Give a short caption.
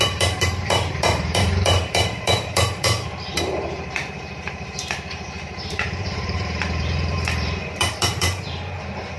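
A wire whisk and a spatula tapping and scraping against a mixing bowl as thick chocolate cake batter is knocked out into a round aluminium cake tin.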